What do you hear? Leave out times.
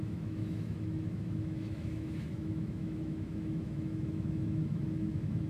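Airliner cabin noise while taxiing: the jet engines at taxi power and the rolling aircraft make a steady low rumble with a constant hum.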